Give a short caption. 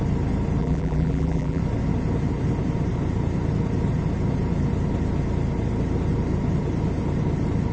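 Mercedes-Benz OM 457 LA inline-six turbodiesel of an articulated city bus idling steadily.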